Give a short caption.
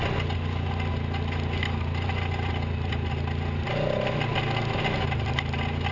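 Polaris RZR XP 900 side-by-side's twin-cylinder engine running under load while driving a rocky trail, its note stepping up and down with the throttle. A few sharp knocks from the chassis going over rocks stand out.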